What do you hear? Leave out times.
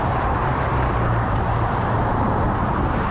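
Steady rushing noise picked up by a GoPro on a moving bicycle: wind on the microphone mixed with the sound of passing motor traffic.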